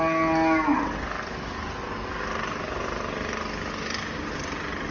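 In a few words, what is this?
cow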